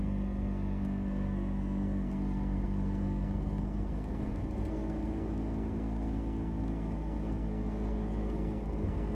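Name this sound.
car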